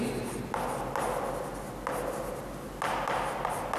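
Chalk writing on a chalkboard: a faint scraping broken by about seven sharp chalk taps, spread unevenly, as words are written out.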